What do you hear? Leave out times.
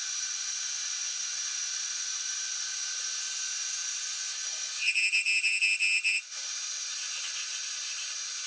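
Metal lathe running, turning a metal shaft between chuck and centre: a steady high whine and hiss of the spindle and cut.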